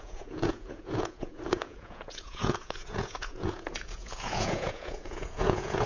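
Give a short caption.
Refrozen ice chunks being bitten and chewed, a steady run of crisp crunches with no pause.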